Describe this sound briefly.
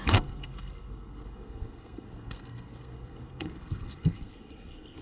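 A climber's gear clinking and knocking against limestone rock, with lighter clicks and scrapes over a low steady rumble.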